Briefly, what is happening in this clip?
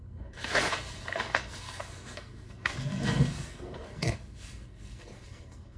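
Rustling and knocking as someone moves about and gets up from a table.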